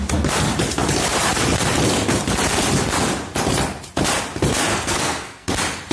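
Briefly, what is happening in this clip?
Firecrackers going off on the ground in rapid succession: a dense run of sharp, crackling bangs with a few brief lulls.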